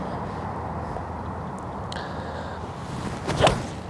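Five iron swung through and striking a golf ball: a short swish, then a single sharp crack of impact near the end.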